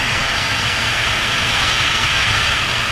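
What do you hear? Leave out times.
Airflow buffeting the microphone of a camera carried by a paraglider pilot in flight.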